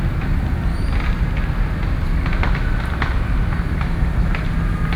in the Park, Birdsong, Traditional temple festivals, Fireworks sound, Traffic Sound
Sony PCM D50+ Soundman OKM II